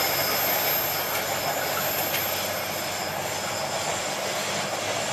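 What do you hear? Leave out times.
A KAI Bandara YIA Ekspres diesel multiple unit passing on a curve.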